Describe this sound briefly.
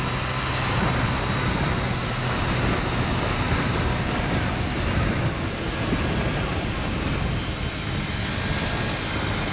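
Motor scooter engine running under way, with wind noise on the microphone.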